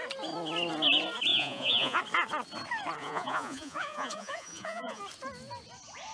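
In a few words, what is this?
wolf pup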